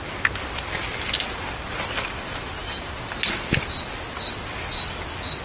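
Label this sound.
fire lighting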